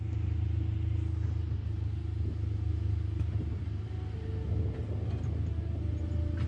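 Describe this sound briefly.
Small ride car's engine running steadily with a low, even hum, heard from on board.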